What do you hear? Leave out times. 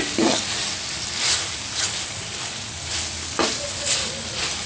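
A metal spoon knocking and scraping against a metal pot while stir-frying carrots and meat, over a steady sizzle.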